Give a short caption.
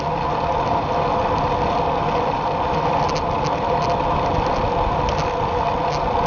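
Wind and road noise on a bicycle-mounted camera riding at speed: a steady, loud rush of air over the microphone with a constant hum from the tyres rolling on asphalt.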